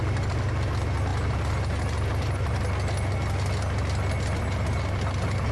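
Heavy military vehicle engine idling steadily and loudly, a deep low-pitched drone with a broad noisy rush above it, cutting off just before the end.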